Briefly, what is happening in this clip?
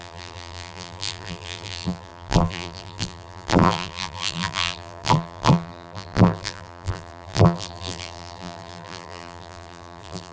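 Meat cleaver chopping raw bone-in chicken on a thick round wooden chopping block: sharp, irregularly spaced chops, some single and some in quick runs of two or three, with pauses between.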